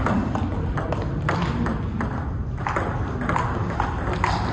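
Table tennis ball ticking sharply against bats and the table, a click roughly every half second, with a brief lull about two seconds in.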